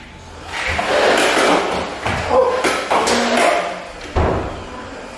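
Nerf foam blaster firing in a quick string of shots and hits, a run of thumps and clacks from about a half to three and a half seconds in, then one sharp knock.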